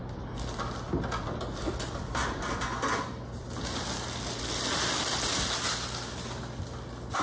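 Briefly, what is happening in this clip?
Hoagie rolls being handled, pulled from a plastic bag and torn in half by hand: crackling of bread crust and rustling of plastic.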